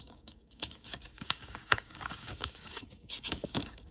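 Clear plastic sleeve crinkling and rustling as a metal die set on a magnetic sheet is handled, with scattered sharp clicks, the loudest about two seconds in.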